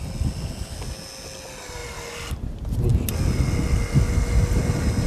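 Handheld cordless power tool running with a steady high whine over a low rumble. The whine grows stronger a little past the middle.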